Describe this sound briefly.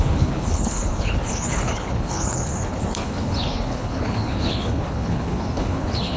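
Small birds chirping, many short high calls scattered throughout, over a steady low outdoor rumble.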